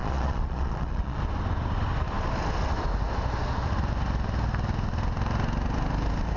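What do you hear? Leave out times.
Motorcycle engine running on the road, with wind rumbling over a helmet-mounted camera microphone.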